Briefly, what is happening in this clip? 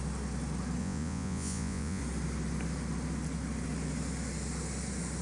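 Steady low rumble of cars and road traffic moving slowly past.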